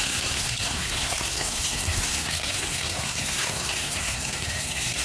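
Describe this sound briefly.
Water pouring in a steady trickle from the mouth of a tipped terracotta clay pot, splashing onto grass and soil.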